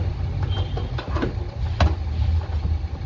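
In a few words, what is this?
spray gun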